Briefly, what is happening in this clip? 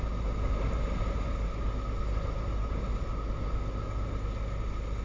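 A fishing trawler's inboard engine running steadily under way: a loud, even drone with a constant high whine over it, mixed with the wash of rough water at the stern.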